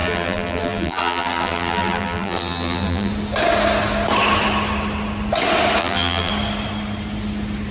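Badminton rackets striking a shuttlecock in a doubles rally: about five sharp hits roughly a second apart, each ringing on in the hall's echo, the first the loudest.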